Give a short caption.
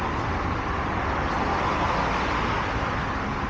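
Busy road traffic passing close by.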